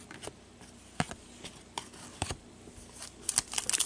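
Trading cards handled with gloved hands: a few separate light clicks and taps of card stock, then, near the end, quickening crackles as a foil card-pack wrapper starts to crinkle.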